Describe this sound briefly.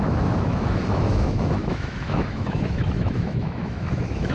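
Wind buffeting an action camera's microphone at skiing speed, a loud, gusty rumble.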